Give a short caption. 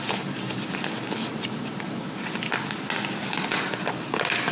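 Paper instruction leaflet from a Kinder Joy egg crinkling as it is unfolded by hand.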